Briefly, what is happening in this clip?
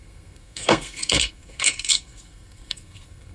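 Handling noise from stamping with a clear acrylic stamp block: irregular light taps and clicks as the block is pressed, lifted and set down, with paper rustling.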